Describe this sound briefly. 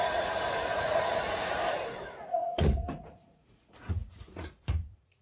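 Hand-held hair dryer blowing steadily, a constant tone over the rush of air.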